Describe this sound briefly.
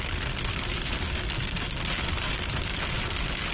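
Steady heavy rain falling during a thunderstorm, over a strong low rumble.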